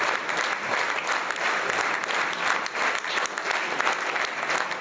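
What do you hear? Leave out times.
A large concert audience applauding, breaking out all at once as the piece ends and holding steady as dense, full clapping.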